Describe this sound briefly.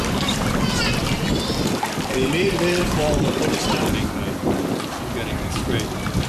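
Wind rumbling on the microphone at a harbourside.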